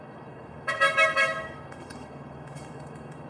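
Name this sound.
horn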